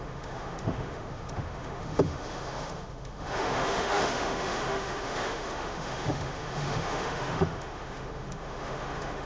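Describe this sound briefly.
Steady engine and road noise inside a car driving in rain, with rain hiss on the car and scattered sharp taps.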